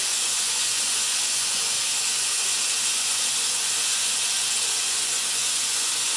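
Water running steadily from a bathroom tap into the sink, an even hiss.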